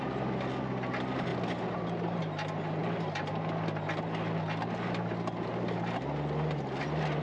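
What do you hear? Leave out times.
Off-road buggy's engine running at speed on a rough dirt track, its note stepping up and down a few times as the throttle and gearing change, over steady road and wind noise with scattered sharp knocks and rattles from the chassis hitting bumps.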